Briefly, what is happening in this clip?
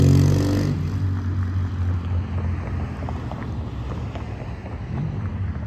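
1975 Norton Commando 850's 828cc parallel-twin engine riding past.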